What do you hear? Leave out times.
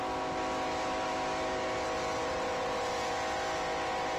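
Loud, steady drone of several held tones over a hiss.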